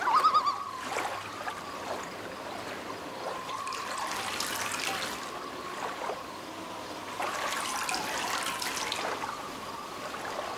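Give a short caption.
Stream water trickling.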